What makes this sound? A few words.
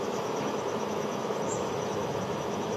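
insect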